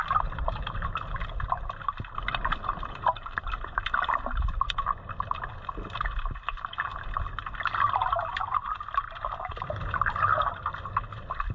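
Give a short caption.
Underwater water noise picked up by a submerged camera while snorkeling: a steady wash of moving water with many faint clicks throughout.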